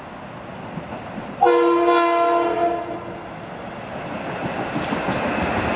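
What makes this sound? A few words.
train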